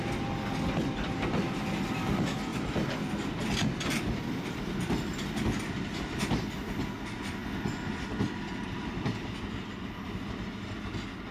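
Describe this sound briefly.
A freight train of PCA tank wagons rolling past at close range, with the wheels clicking over the rail joints.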